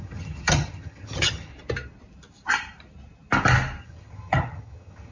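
Bergner stainless steel pressure cooker's lid being handled and taken off: about six sharp metal clicks and clacks, spaced irregularly, the loudest about half a second in and about three and a half seconds in.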